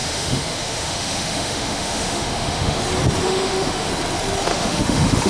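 Subaru Legacy B4 2.0GT's turbocharged EJ20 flat-four engine idling steadily, a low even running sound.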